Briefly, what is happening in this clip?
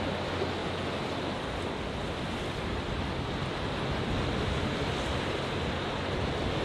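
Rough Atlantic waves washing among coastal rocks.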